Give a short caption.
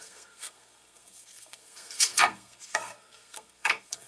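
Hands handling a plastic cable drag chain and a steel mounting strap against a metal plate: irregular clicks, clinks and brief scraping and rubbing.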